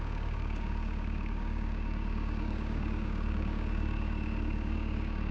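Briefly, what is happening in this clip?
4x4's engine idling steadily with the bonnet open, heard close up from the engine bay.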